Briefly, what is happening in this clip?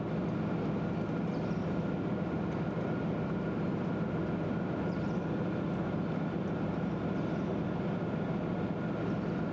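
Armoured vehicles' diesel engines idling.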